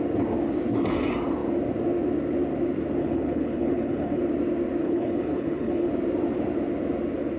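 Car cabin noise while driving: a steady low drone of engine and tyres on the road, with one short thump about a second in.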